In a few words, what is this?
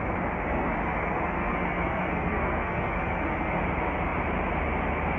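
train station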